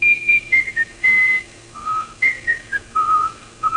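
A person whistling a slow tune in clear single notes that step downward in pitch, ending on a longer wavering note. A sharp click comes as the sound starts.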